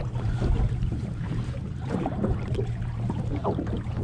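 Low steady hum of an idling Honda outboard motor, with faint splashes and handling clicks.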